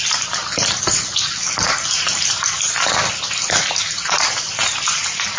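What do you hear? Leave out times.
Rain dripping onto leaves: an irregular patter of sharp drops over a steady hiss.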